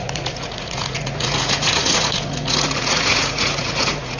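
Clear plastic bag crinkling and rustling as it is handled and lifted out of a packing box, an irregular crackle of small clicks.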